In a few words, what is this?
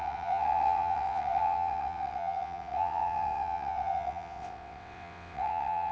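ambulance siren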